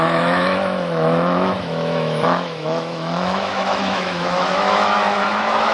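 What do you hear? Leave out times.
Small four-cylinder Group N race cars of the 1300–1600 cc class climbing a hillclimb course, engines at high revs, the pitch rising and falling again and again as they brake, change gear and accelerate out of the hairpins.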